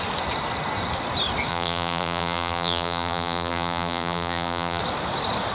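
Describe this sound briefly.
Scattered short bird chirps and calls, several of them quick falling notes, over a steady background hiss.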